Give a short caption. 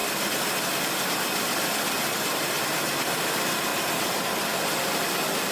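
1928 Rolls-Royce Phantom I's straight-six engine idling steadily and smoothly.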